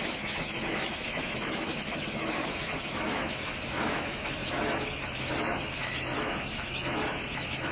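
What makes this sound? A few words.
packing machine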